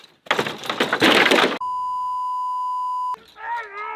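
A loud clattering burst, then a steady single-pitch censor bleep lasting about a second and a half, then a high wavering voice-like sound near the end.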